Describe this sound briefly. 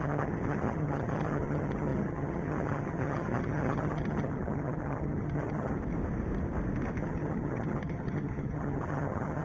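Wind rushing over the microphone of a camera on a moving mountain bike, mixed with tyre rumble on a gravel track.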